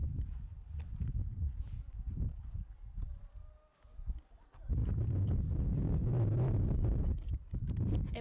Soundscapes > Urban
20251118 CasaBloc BrianSara
Ambience, SoundMap, Urban